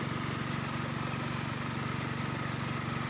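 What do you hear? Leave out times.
Small petrol engine driving a gold-dredging suction pump, running steadily, over rushing river water.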